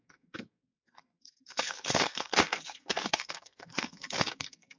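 Hockey card pack wrapper being handled and torn open: a few sharp clicks, then about three seconds of dense crinkling and tearing that starts about two seconds in and stops near the end.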